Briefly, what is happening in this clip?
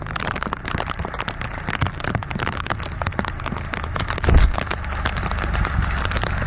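Side-by-side UTV's engine running low and steady under a dense crackle.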